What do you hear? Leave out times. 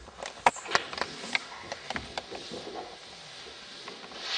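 Bare feet and bodies knocking, slapping and sliding on a wooden floor as two dancers lift, land and roll.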